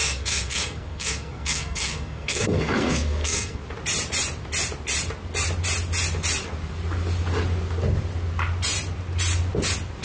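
Aerosol spray paint can hissing out black paint in many quick short bursts, about three a second, a light misting coat over a rifle's camouflage pattern. The bursts stop for about two seconds near the end, then a few more follow.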